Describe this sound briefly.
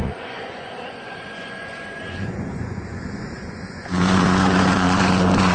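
Jet engines on hobby-built jet vehicles running with a loud, steady low drone, heard as a string of short clips that cut abruptly from one to the next.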